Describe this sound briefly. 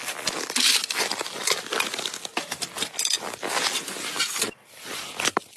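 A string of irregular handling noises: knocks, clicks and crunching.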